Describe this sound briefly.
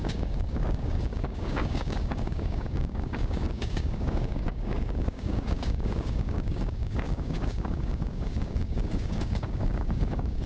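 Wind buffeting a microphone held out of a moving passenger train's window, over the steady rumble and frequent clatter of the carriage wheels on the track.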